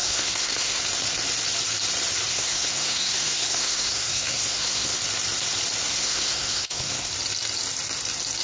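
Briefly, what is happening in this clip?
New York strip steak and herbs frying in hot canola oil in a pan, a steady sizzle with fine crackles.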